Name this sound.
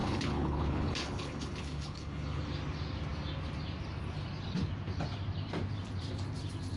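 running water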